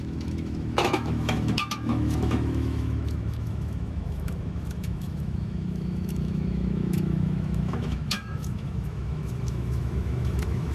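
A few sharp clinks of boiled eggs knocking against each other and the aluminium pot as a hand gathers them from the water, heard over a steady low hum like a motor running.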